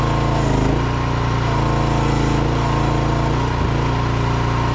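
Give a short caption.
Micro excavator's small engine running steadily while the boom and bucket work, its note shifting now and then as the hydraulics are loaded.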